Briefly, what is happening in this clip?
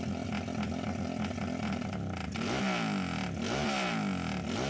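Motorcycle engine running through an aftermarket BSS slip-on muffler with a steady, chopping 'helicopter' exhaust note.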